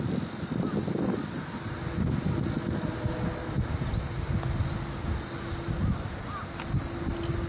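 Wind buffeting the microphone in uneven gusts over a steady high-pitched insect drone and a faint low hum, with a sharp tap about three and a half seconds in.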